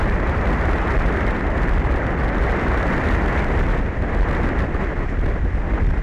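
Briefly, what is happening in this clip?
Wind blowing hard across an exposed microphone: a loud, steady rush of noise, overloading the recording, with no let-up.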